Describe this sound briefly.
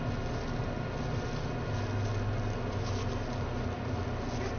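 Sandwich-shop prep work over a steady low equipment hum: scattered light knocks and clicks of utensils and containers at the sandwich counter.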